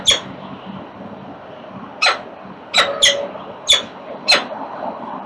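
Peregrine falcon chicks giving short, shrill begging calls while being fed, seven in all, some in quick pairs, over a steady background hum.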